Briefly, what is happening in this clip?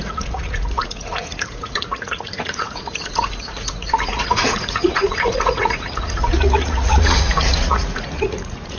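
A kitten's paws and claws tapping and scraping against a papered wall as it jumps at it, in irregular light clicks.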